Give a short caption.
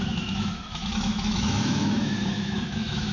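Twin-turbo LSX 427 V8 of a C5 Corvette race car idling with a lumpy note, rising and falling with a few light revs, while a high whine wavers up and down above the engine.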